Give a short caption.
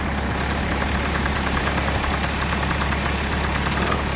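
Road traffic engines idling at a closed level crossing.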